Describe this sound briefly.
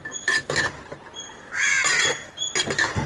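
A metal spoon clinking and knocking against a pressure cooker as its cooked contents are stirred, while a bird chirps over and over in short high notes and a crow caws.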